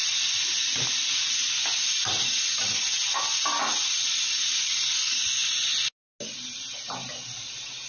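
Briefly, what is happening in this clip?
Aluminium stovetop pressure cooker hissing steadily as steam vents from its valve, the beans inside at full pressure.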